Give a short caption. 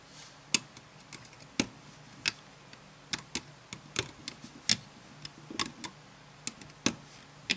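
Metal loom hook clicking and tapping against the clear plastic pins of a rubber-band loom as bands are hooked up over them.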